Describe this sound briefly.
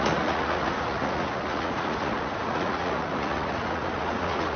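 Steady rain heard from inside a garage.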